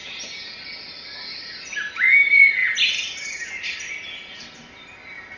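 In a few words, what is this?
songbird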